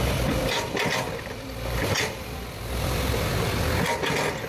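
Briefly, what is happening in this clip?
Heavy diesel engines of a Kobelco excavator and tipper lorries running with a steady low rumble.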